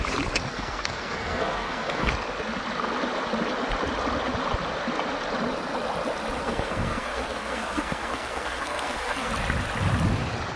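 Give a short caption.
Shallow rocky stream running steadily.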